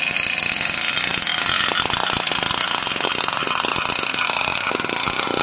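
Small engines of model racing powerboats running at idle on their stands, a rapid uneven rattle of firing pulses.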